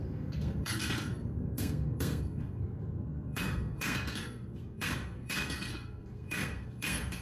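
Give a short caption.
Blacksmith's hand hammer striking hot steel on an anvil.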